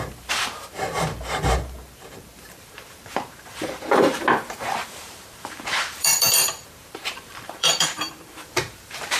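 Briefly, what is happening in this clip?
Irregular metallic clicks, taps and clatter of a wrench and hand tools working on the parts of an antique Rottler cylinder boring bar.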